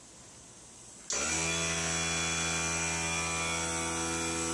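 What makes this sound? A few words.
motor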